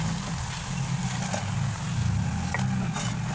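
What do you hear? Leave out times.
Pakoras frying in a kadhai of hot oil as a metal spoon lifts them out, clinking against the pan a few times, over a steady low rumble.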